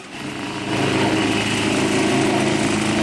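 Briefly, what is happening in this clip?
Industrial programmable pattern sewing machine (FOXSEW) stitching at speed, with its needle bar running steadily.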